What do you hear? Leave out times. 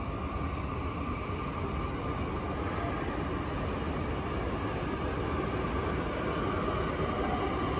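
Bombardier metro train running in the station.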